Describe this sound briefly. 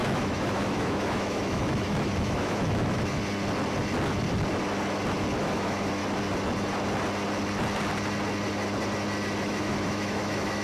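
Puch Maxi-P moped's single-cylinder two-stroke engine running flat out at steady high revs on a downhill run, with wind rushing over the microphone.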